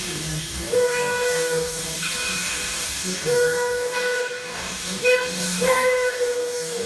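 Steam whistle of Detroit & Lima Northern Railway locomotive #7 sounding several long blasts with short breaks between them, over a steady hiss of steam.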